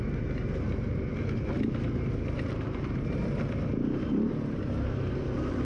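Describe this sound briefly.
ATV engine running while the quad is ridden along a gravel trail, its engine note rising and easing with the throttle. It is heard close up from the handlebars.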